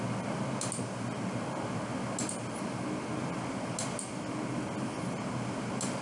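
Computer mouse button clicking five times, each a sharp short tick, most of them a quick press-and-release pair, over a steady low room hiss.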